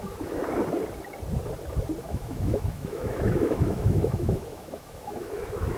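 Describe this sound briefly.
Wind buffeting the microphone over water rushing and splashing along the hull of a sailing yacht under way, coming in uneven surges.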